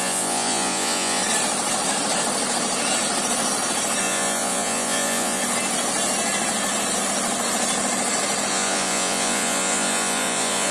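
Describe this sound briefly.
Deutz-Fahr Agrolux 75 tractor's diesel engine running steadily under load while driving a rotavator that churns through the soil.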